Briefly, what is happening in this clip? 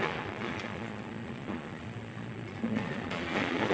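Demolition excavator's diesel engine running steadily.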